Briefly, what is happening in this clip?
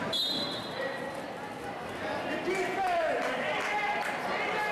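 Gymnasium crowd shouting and cheering during a basketball game, with a basketball bouncing on the hardwood floor.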